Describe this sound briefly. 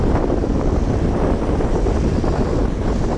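Steady wind rush buffeting the camera microphone on a BMW G650 GS motorcycle riding at highway speed, with engine and road noise mixed in underneath.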